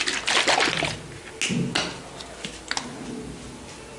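Blue plastic coconut-oil bottle being handled, with a flurry of small plastic clicks and then two sharp clicks about half a second apart as its flip-top cap is worked open.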